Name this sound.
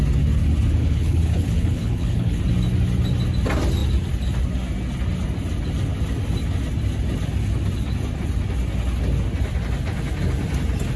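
truck engine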